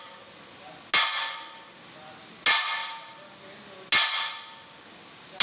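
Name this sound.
hammer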